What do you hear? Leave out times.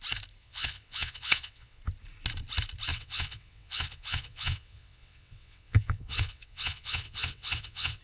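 Airsoft electric guns firing: sharp, clicky shots in strings and bursts.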